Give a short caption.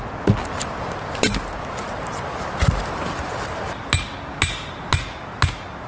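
A hatchet striking wood in a series of sharp knocks.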